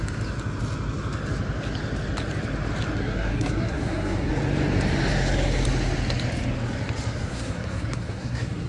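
A motor vehicle passing on a nearby road: a steady rumble and tyre noise that grows to its loudest about halfway through and then fades, over outdoor background noise.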